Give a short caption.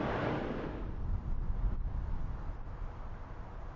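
Jet airliner engines.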